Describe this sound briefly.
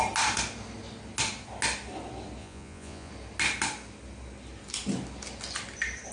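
Eggs being cracked and their shells handled: a scattered series of sharp clicks and taps, several in quick pairs.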